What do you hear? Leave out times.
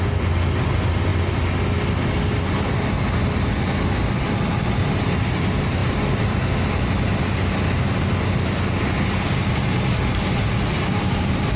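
Engine and road noise heard inside a moving vehicle's cab: a steady, loud low drone, its engine note holding even with no revving.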